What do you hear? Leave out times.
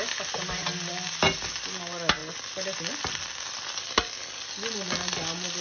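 Stuffed beef rolls searing in hot oil on a cast-iron grill pan: a steady sizzle with crackling and spitting, broken by scattered sharp clicks and scrapes of metal utensils against the pan.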